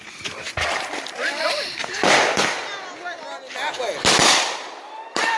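Fireworks going off: several sharp bangs and crackling pops at uneven intervals, the loudest a close pair about four seconds in.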